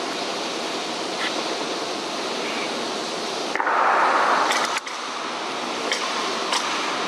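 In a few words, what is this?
rain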